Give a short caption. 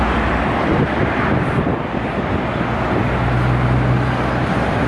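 Boeing 777-300ER's two GE90 turbofan engines at takeoff thrust during the takeoff roll: a steady jet engine noise.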